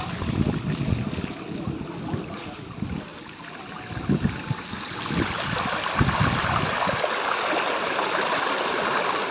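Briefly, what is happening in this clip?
Shallow floodwater sloshing and splashing in a steady wash.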